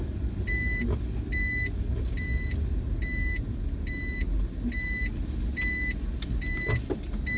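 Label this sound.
turn signal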